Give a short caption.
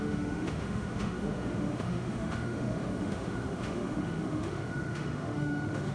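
Carton folder-gluer line with tape applicator and hot-melt glue gun running: a steady mechanical hum of belts and rollers under a fast, even train of sharp clicks as the blanks pass through, with a thin steady whine.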